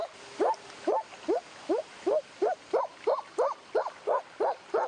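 A boy's voice making short, repeated 'hoo' calls through rounded lips, about three a second, each one sweeping up and then back down in pitch.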